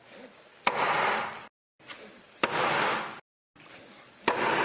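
A 0.7 kg claw hammer striking the hard black shell of an Aurora Mk1 unit three times, about once every two seconds. Each blow is a sharp crack with a short noisy tail. Each stroke is cut off abruptly into silence.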